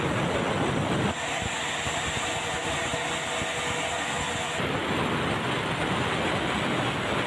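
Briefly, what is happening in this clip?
Sawmill band saw resawing red meranti boards, running loud and continuously.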